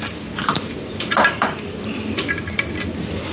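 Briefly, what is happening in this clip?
Hand tools and small metal and plastic parts clicking, jingling and clattering as they are handled and set down on a hard surface.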